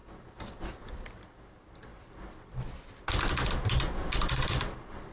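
Typing on a computer keyboard: a few faint key clicks, then a quick run of clicks lasting about a second and a half past the halfway point.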